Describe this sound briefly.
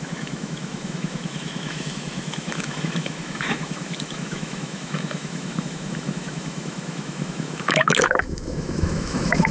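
Seawater rushing and bubbling around an underwater action camera as divers fin through shallow water, loud and churning with many sharp knocks.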